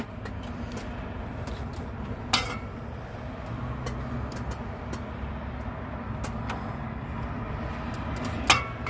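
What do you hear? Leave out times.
Hand tools working a radiator hose clamp.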